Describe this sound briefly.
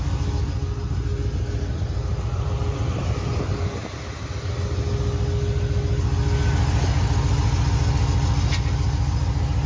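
Supercharged Chevy C10 short-bed pickup's engine running steadily, heard from outside the truck.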